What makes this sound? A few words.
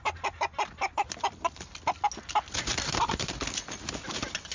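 chicken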